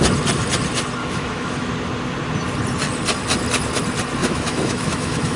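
Wind buffeting the microphone, a rumbling noise that eases off about half a second in, with a faint steady hum underneath and runs of quick ticks, several a second.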